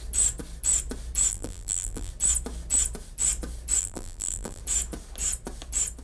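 Rubber inflation bulb of a blood pressure monitor being squeezed by hand about twice a second, each squeeze a short hiss of air, pumping up the arm cuff.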